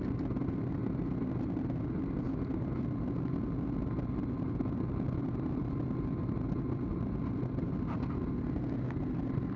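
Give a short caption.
Steady drone of a jet airliner's engines and rushing air, heard inside the passenger cabin at the window, with a faint steady whine above it.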